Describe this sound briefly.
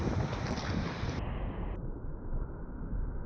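Whitewater rapids and a waterfall rushing loudly around a kayak, with wind buffeting the microphone.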